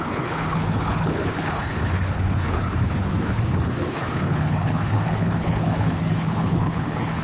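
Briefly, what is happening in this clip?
Engines of modified off-road trucks revving and labouring as they churn through deep mud.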